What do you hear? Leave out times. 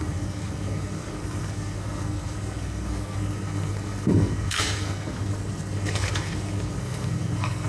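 Pork and pork intestines simmering in liquid in a non-stick frying pan, with a steady low hum underneath. A few sharp knocks of a utensil against the pan stand out.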